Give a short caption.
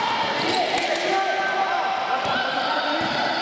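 A basketball dribbling on a hardwood court in a large echoing hall, with players' voices calling.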